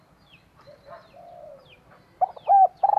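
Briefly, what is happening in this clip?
Female spotted dove cooing.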